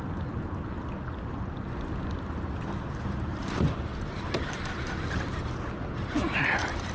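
Steady low rush of river water and wind around a kayak, with one sharp knock about three and a half seconds in and a lighter click about a second later.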